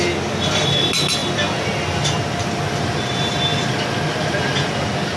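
Steel spatula clinking and scraping on an iron dosa griddle while sauce is spread over the dosa, with steel utensils and plates clinking. Sharp clinks come at the start and again about half a second in, over steady background noise.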